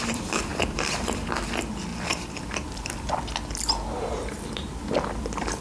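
Close-up chewing of a mouthful of food, with many short wet mouth clicks. About four seconds in it gives way to sips and swallows from a drinks can, with fewer clicks.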